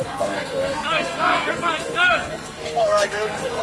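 Raised voices of softball players calling out across the field, strongest in the middle of the stretch, with a single sharp knock right at the end.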